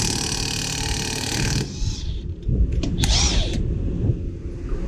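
DeWalt 20V Max cordless impact wrench hammering on a front-wheel-drive axle nut for about two seconds to break it loose. A second short burst about three seconds in runs the nut off.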